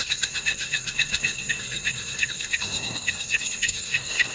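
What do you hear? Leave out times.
Night chorus of crickets and other calling creatures: a steady high-pitched drone throughout.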